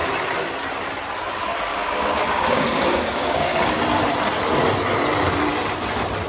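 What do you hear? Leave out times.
Triang Hornby Blue Pullman 00 gauge model train running on the track.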